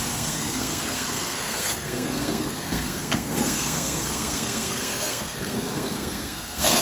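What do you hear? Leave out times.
Carpet-cleaning floor wand extracting a carpet: a steady suction hiss.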